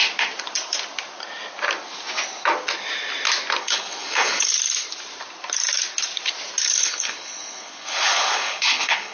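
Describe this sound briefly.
Ratcheting torque wrench clicking in short runs as a socket on an extension turns bolts down, with scattered sharp metal clicks and clacks of the socket and wrench.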